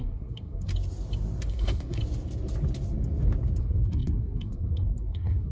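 Car cabin noise while driving slowly: a steady low engine and road rumble that grows a little louder partway through, with many light ticks and rattles over it.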